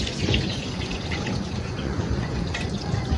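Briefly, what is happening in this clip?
Cooking oil dribbling and dripping through a metal slotted skimmer onto rice in a large pot, with a few light clicks scattered through.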